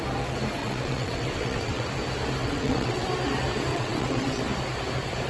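Steady low rumble and hum on an underground metro platform, typical of a train approaching through the tunnel before it comes into view.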